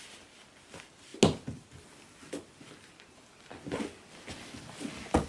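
Baby goat's hooves and body thumping and scuffling on floor mats and a cushion as it jumps and tumbles: a few irregular knocks, the loudest about a second in, and a quick flurry of them near the end.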